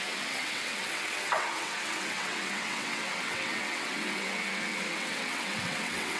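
Steady machine hum with a constant noise bed running throughout, and a single sharp knock about one and a half seconds in.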